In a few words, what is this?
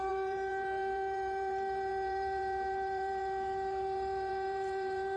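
siren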